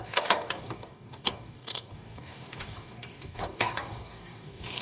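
Ratchet wrench working the exhaust downpipe flange hardware: scattered metal clicks and clinks, with a short buzzing run of ratchet mechanism noise near the end.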